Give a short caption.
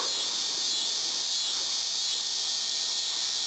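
A steady, high-pitched chorus of insects.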